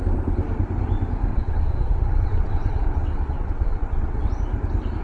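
Outdoor ambience: a steady low rumble, with faint short bird chirps scattered through it, a few more near the end.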